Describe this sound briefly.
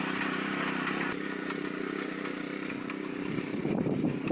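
People talking over the steady hum of a walk-behind road line-striping machine.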